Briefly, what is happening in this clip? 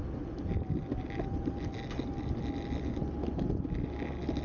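Backfire electric skateboard riding along asphalt: wind buffeting the microphone over a rough rumble of wheels on the road.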